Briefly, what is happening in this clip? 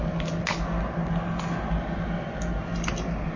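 Hands handling a plastic cash-binder pouch and banknotes: soft rustling with scattered sharp clicks.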